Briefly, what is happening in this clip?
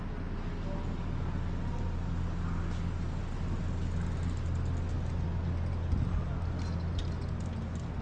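City street ambience.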